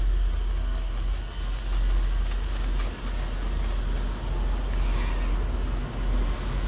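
Dense crackling and hiss over a steady low rumble, with many small clicks scattered through it.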